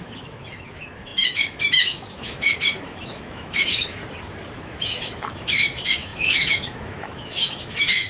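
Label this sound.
parrot chick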